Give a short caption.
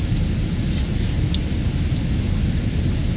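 Steady, even rumble of cabin noise inside a Boeing 787 Dreamliner in flight: engine and airflow noise heard through the fuselage, deepest at the low end, with faint small ticks now and then.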